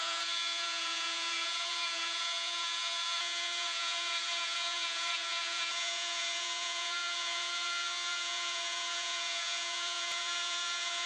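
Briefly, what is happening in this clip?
Flexible-shaft rotary carving tool running at a steady high speed, a constant whine over a gritty hiss as the burr grinds away cedar.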